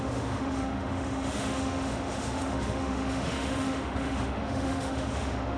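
Steady hum of an indoor ice rink's machinery, a constant low drone with one held tone, with faint scrapes of skate blades on the ice a few times.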